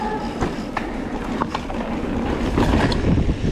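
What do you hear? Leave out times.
Mountain bike riding fast down a dirt downhill trail, heard from a GoPro on the bike or rider: tyres rumbling over the dirt and the frame and chain rattling and clattering over bumps.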